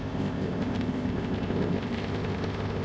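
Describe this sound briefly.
Kubota SVL65-2 compact track loader's diesel engine running under working load, its pitch shifting as it moves.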